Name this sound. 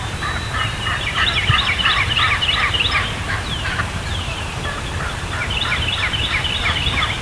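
wild turkey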